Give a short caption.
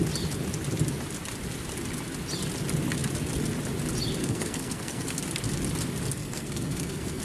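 Steady rain falling on roofs and gardens, with a low rumble underneath.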